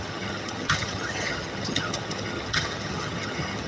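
Beach volleyball being struck by players' hands and arms: three short, sharp hits spread across a couple of seconds, the first and last the loudest.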